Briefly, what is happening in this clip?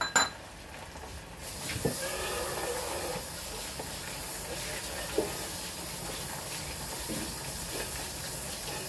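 Pork ribs deep-frying in a small stainless saucepan of oil, the oil sizzling steadily.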